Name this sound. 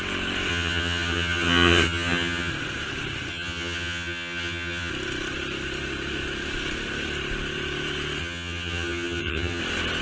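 ATV engine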